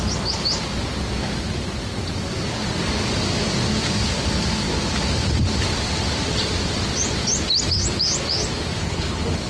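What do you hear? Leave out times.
Steady low rumbling background noise.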